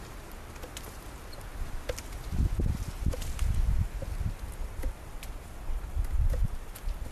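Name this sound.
wood chopping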